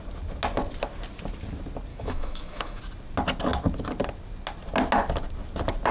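Steel putty knife blade clicking and scraping in the slots of a brass door viewer's eyepiece as it is turned to tighten the viewer into the door. Scattered irregular clicks, the loudest about four and a half seconds in and a cluster near the end.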